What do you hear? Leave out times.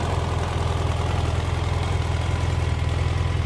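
2016 BMW F 800 GS's 798 cc parallel-twin engine idling steadily.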